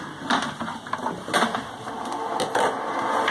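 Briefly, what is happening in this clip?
Plastic clicks and knocks of a Braun Tassimo coffee maker's lid being opened and closed as a pod is loaded.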